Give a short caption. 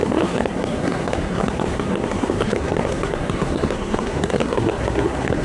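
Steady rain falling, with many separate sharp drop hits close by over the even hiss of the downpour.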